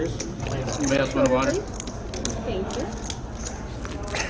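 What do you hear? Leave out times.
Poker chips clicking and clacking in quick, irregular runs as players riffle and stack them at the table.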